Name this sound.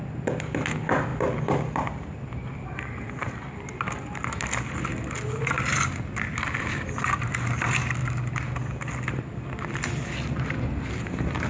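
slime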